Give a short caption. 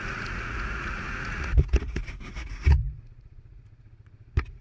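ATV engine running while the quad is ridden over rough tracks, heard from a camera mounted on the machine with wind and tyre noise.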